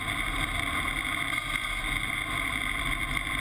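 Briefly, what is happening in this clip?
Timberjack 201 log skidder's engine running steadily under load while it tows a dead Caterpillar D2 crawler.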